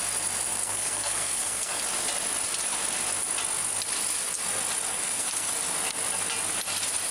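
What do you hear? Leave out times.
GFZ-4 vial filling, stoppering and crimping machine running: a steady busy clatter of small ticks from the vials and moving parts, over a constant high hiss and a low hum that comes and goes.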